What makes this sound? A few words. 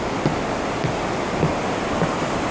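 footsteps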